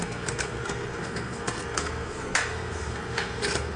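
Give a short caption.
A razor blade scraping and picking hardened glue out of the plastic bracket of a truck instrument-cluster buzzer speaker, in irregular short scrapes and clicks. A steady hum runs underneath.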